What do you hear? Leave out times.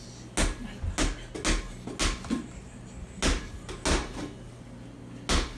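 A baby's hand slapping and patting a cardboard board book.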